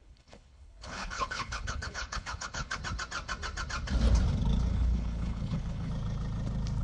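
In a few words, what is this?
vehicle engine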